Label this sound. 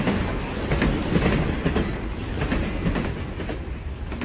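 rumble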